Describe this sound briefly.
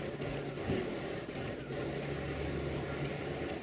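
Northern cardinal nestlings begging for food.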